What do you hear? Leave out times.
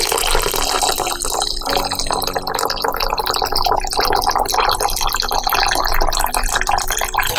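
Water pouring in a steady stream into a steel pot of poppy seeds, foaming as it fills.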